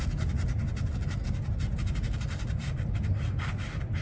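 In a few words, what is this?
paintbrush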